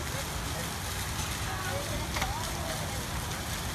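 Steady rushing of water from a pool's rock waterfall and fountain, with faint distant voices and a single click a little past halfway.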